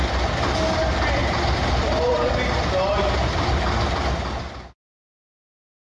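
Bus engine idling steadily, with voices over it; the sound fades out and stops about four and a half seconds in.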